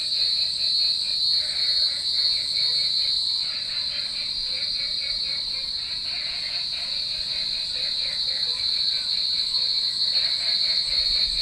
埔里鎮桃米里, Nantou County - Early morning
Frogs chirping, Bird calls, Cicadas cry, Chicken sounds